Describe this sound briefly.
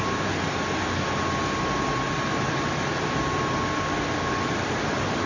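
Vertical electric-motor-driven centrifugal cooling-water pumps running, a loud steady machinery hum with a faint high whine that comes and goes.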